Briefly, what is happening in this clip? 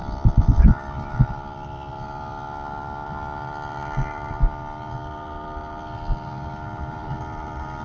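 110cc two-stroke engine of a motorized bicycle running under way.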